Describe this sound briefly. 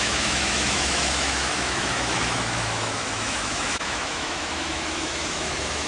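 Road traffic on a rain-soaked street: cars passing with their tyres hissing through water on the road.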